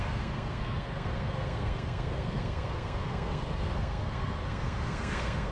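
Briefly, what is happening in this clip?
Steady low rumble of road and wind noise from a moving vehicle on an open road.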